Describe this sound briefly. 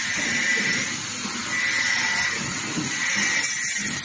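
Yuanhan YH-68210C pneumatic cable stripping and crimping machine at work: a loud, steady hiss of compressed air.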